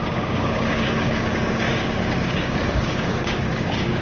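A steady, low motor hum over outdoor background noise, with a single soft knock about three seconds in.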